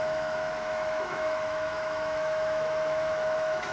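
Steady hum with one clear mid-pitched tone and fainter higher tones over a low background hiss; nothing starts or stops.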